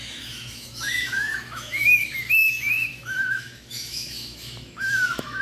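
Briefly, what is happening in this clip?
Male cockatiel whistling a learned tune: runs of short, clear notes, each rising and falling in pitch, in phrases separated by brief pauses.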